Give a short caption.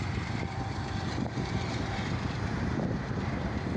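A BNSF power move of many diesel-electric locomotives running light with no cars, passing with a steady low engine drone.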